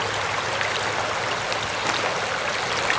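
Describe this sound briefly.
Shallow mountain creek rippling over rocks: a steady rush of running water.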